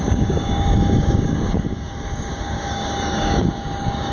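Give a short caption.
Jet aircraft engines: a loud roar with a high turbine whine, gradually fading.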